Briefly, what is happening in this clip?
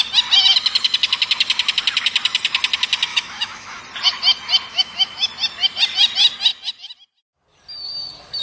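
Jacana calls.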